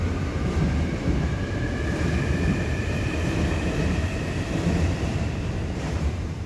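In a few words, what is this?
subway train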